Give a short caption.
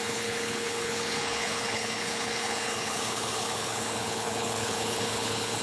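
Bissell PowerForce bagged upright vacuum cleaner (2002, model 3522) running steadily while vacuuming, a loud even motor hum with a whooshing airflow.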